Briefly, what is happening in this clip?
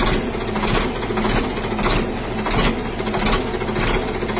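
Sonalika tractor's diesel engine running steadily while its hydraulics raise a loaded tipping trailer.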